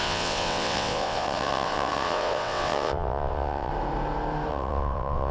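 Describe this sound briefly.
SEAT Leon Cupra 280's turbocharged 2.0-litre four-cylinder engine at full throttle on a race track, its note climbing steadily under acceleration.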